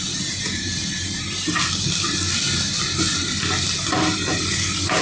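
Chopped onion, French beans and carrot sizzling in oil in a non-stick frying pan while a wooden spatula stirs them. From about one and a half seconds in, the spatula scrapes and knocks against the pan, with the sharpest knocks about three and a half and four and a half seconds in.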